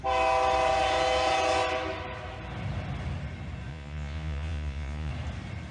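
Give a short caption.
A BNSF diesel freight locomotive approaching: a low engine rumble that grows steadily louder.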